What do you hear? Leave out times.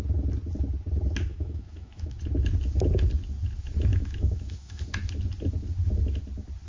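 Handling noise of small tools and parts on a Penn International II 50T fishing reel during final reassembly of the handle nut and its retainer screw.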